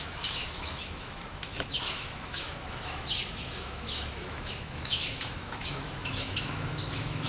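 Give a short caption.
Cats chewing and eating from a plate.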